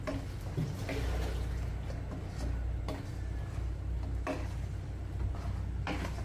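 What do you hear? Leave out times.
Wooden spatula stirring and tossing fried chicken pieces in honey-soy glaze in a non-stick wok, with repeated knocks and scrapes against the pan and a soft sizzle of the glaze.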